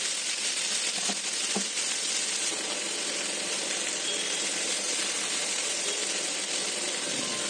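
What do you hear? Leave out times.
Marinated chicken pieces sizzling in two spoonfuls of hot oil in a nonstick frying pan, a steady hiss.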